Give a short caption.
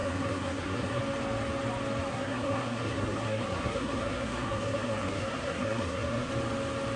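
Metal spatula scraping and clanking against a wok as fried rice is stir-fried, over a steady mechanical hum with a held tone.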